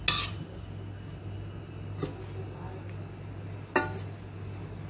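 Three sharp clinks of a kitchen utensil against a dish, about two seconds apart, as sausage topping is spooned onto a pizza, over a steady low hum.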